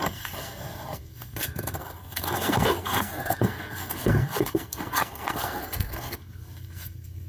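A stack of trading cards being lifted out of a cardboard card box and handled: papery scrapes, slides and light clicks of card stock against card and cardboard. It is busiest over the first six seconds, then goes quieter.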